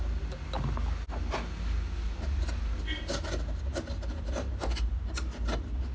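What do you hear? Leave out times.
Screwdriver tightening screws on a charge controller's screw-terminal block, clamping the wire ends: small scattered clicks and scrapes of metal on metal, over a steady low hum.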